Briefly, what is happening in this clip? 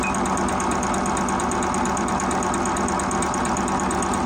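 Juki HZL-009 Jupre computerized sewing machine running steadily as it sews a picot stitch, with a few short high beeps from its touch panel.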